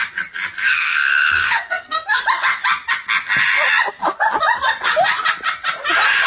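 A person laughing hard in rapid, choppy bursts.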